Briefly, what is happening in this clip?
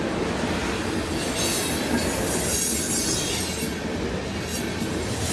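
Tank cars of a unit tanker train rolling past: a steady, heavy rumble of steel wheels on rail.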